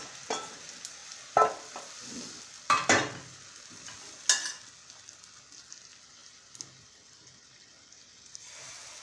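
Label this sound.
frying batter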